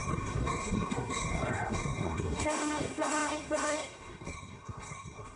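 Diesel locomotive cab on the move, a low rumble under a bell ringing about twice a second; about two and a half seconds in the locomotive horn sounds one chord for about a second and a half.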